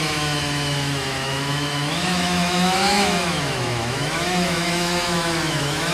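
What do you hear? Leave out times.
Chainsaw cutting into a tree trunk, its engine note dropping under load and climbing again over and over.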